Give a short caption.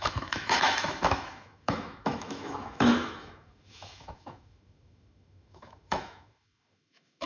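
Clear plastic Blu-ray case being handled.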